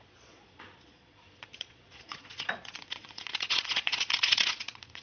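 A small plastic sachet of ground pepper crinkling as it is handled and emptied over a stone mortar. Scattered crackles about a second in build to a dense, fast crinkling rustle, loudest in the second half, then ease off near the end.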